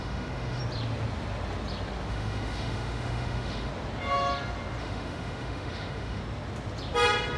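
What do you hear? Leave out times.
Indian city street traffic: a steady hum of idling and moving engines.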